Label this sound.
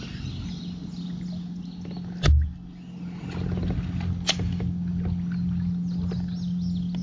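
motor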